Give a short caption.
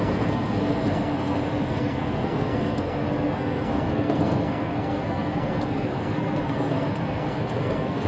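Mercedes-Benz Citaro C2 city bus running in service: a steady engine drone with road and drive noise, heard from on board.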